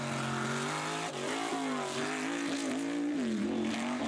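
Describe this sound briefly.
Mega truck engines revving hard at wide-open throttle as the trucks race across dirt, the engine pitch climbing and dropping again and again.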